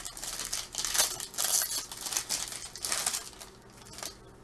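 Foil trading-card pack wrapper being torn open and crinkled by hand: a run of short crackling rustles that thin out near the end.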